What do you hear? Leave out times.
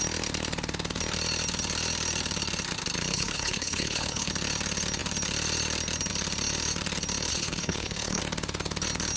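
Pionjar 120 gas-powered two-stroke breaker running and hammering continuously into a concrete slab: the engine and the rapid pounding of the bit blend into one steady racket, which changes briefly a few times.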